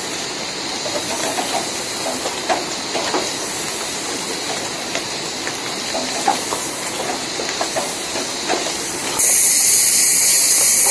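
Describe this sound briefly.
Small wood cooking fire ticking and crackling faintly under a pot of boiling bananas.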